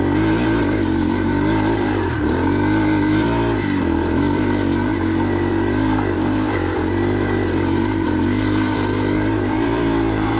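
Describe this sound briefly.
Dirt bike's single-cylinder four-stroke engine running under load up a hill climb, its pitch wavering slightly as the throttle works.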